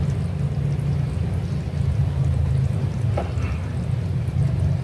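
Crowds of baby black apple snails feeding on food among floating water lettuce: a faint, fizzing crackle with scattered small clicks, over a low steady hum.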